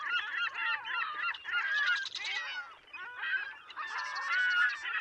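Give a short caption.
A flock of birds calling, many overlapping calls at once.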